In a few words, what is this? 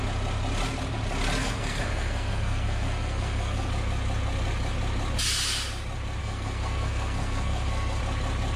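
truck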